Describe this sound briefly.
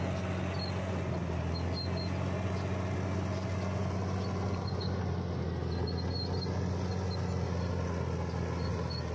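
Caterpillar D6R XL bulldozer's diesel engine running steadily under load while it pushes soil and stumps.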